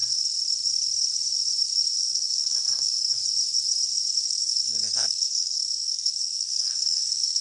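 A dense chorus of farmed crickets chirping together, a steady high-pitched trill that never lets up.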